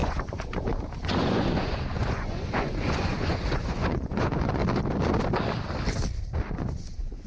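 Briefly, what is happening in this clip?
Loud wind buffeting the action camera's microphone while a snowboard slides and carves through deep powder snow, a continuous rush broken by short scrapes.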